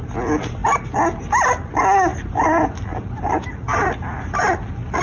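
Young puppies whining and yelping in a run of about ten short, high calls, loudest around one and a half seconds in: the complaining of puppies being weaned from the bottle.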